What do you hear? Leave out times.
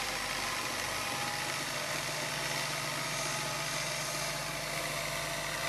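Beaver variable-speed vertical mill running with a steady whine from its spindle drive.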